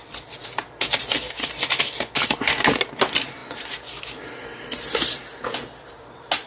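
A tarot deck being shuffled by hand: quick runs of card-on-card flicks and slaps, densest in the first half, thinning to a few scattered clicks in the last couple of seconds.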